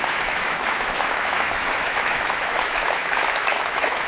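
Audience applauding steadily, a dense, even patter of many people clapping at once.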